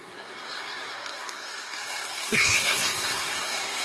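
An audience of women laughing and clapping, building up, with a sudden loud burst of laughter about two and a half seconds in.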